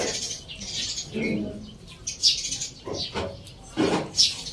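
Small birds chirping in short, scattered calls, a handful of times across a few seconds.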